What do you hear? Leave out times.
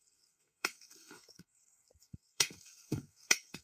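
Irregular sharp chops of a sickle blade cutting cassava tubers off the stem, mixed with knocks of the roots being handled and tossed onto the pile.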